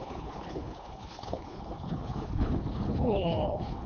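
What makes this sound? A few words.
wind noise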